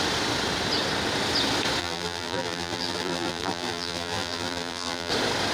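Toyota Land Cruiser Prado's door being shut: a few clicks and knocks, the loudest thud near the end. A short high chirp repeats about every second over a steady background hiss.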